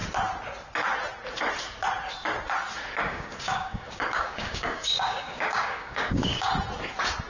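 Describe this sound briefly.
Celluloid-type table tennis ball being hit back and forth in a rally.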